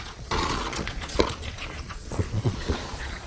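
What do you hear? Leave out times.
French bulldog puppy eating dry kibble from a plastic bowl: faint scattered crunches and clicks of kibble against the bowl.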